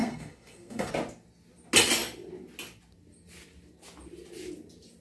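Pigeons cooing, with a sharp clatter about two seconds in.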